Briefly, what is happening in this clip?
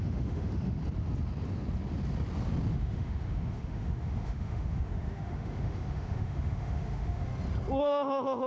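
Wind rushing over the microphone on a Yamaha sport bike at about 110 km/h in high gear.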